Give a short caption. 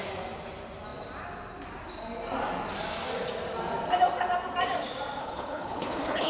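Badminton doubles rallies: sharp racket strikes on the shuttlecock and players' footwork on the court, under shouting voices that echo in a large hall.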